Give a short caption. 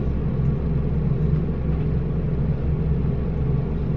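Steady low rumbling hum throughout, with a few faint clicks from eating with a fork and chewing.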